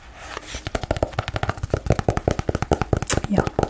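Fingernails tapping quickly and irregularly on a hardcover notebook, starting about half a second in.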